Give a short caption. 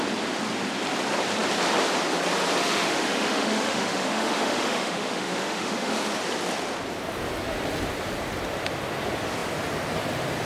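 Powerboats running fast through choppy inlet water: a steady hiss of spray and wake over a low engine drone, with wind on the microphone.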